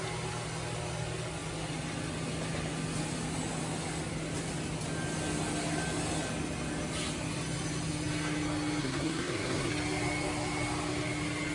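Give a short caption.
Woodmaster WM-1500-3CNC three-spindle CNC drilling and mortising machine running, its spindles cutting into wooden boards. A steady machine hum.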